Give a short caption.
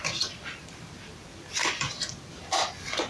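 Playing cards being dealt from a deck and laid down on a table one at a time: soft, irregular snaps and slaps of cards coming in small clusters with short pauses between.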